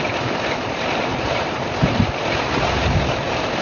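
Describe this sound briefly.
Wind gusting: a steady rushing hiss with irregular low rumbles as gusts buffet the microphone.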